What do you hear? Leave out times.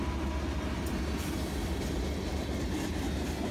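BNSF diesel freight locomotive sounding its air horn.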